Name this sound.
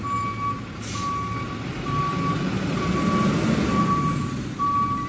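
garbage truck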